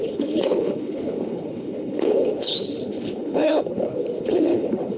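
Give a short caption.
Tennis rally on a hard court.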